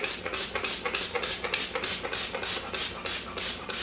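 Finger-pump spray bottle of Stiffen Quick fabric stiffener spritzing over and over onto ribbon bow parts, a quick, even run of short hisses at about four or five sprays a second.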